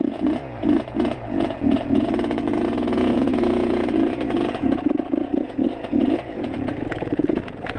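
Dirt bike engine revving in short bursts, on and off the throttle, heard from on the bike while it rides a rough trail. Near the end the revs drop away, and sharp clattering knocks and ticks follow.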